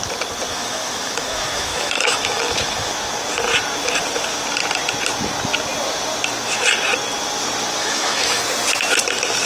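Scattered sharp clicks and light scuffs over a faint steady hiss: one loud click about two seconds in, a few softer ones after it, and a quick cluster of clicks near the end.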